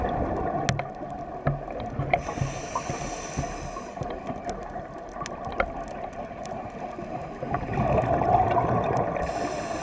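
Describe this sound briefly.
Scuba diver breathing through a regulator, recorded underwater.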